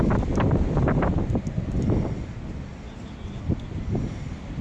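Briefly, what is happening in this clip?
Strong lodos wind gusting over the microphone, a loud buffeting rumble.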